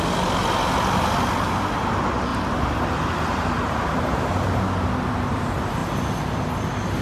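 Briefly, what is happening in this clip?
Steady street traffic noise, a continuous low rumble of vehicles with no sudden events.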